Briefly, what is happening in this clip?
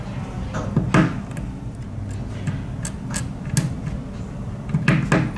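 Scattered light clicks and taps of small smartphone parts being handled and pressed into place, with a precision screwdriver working on the LG G5's internal frame, over soft handling noise.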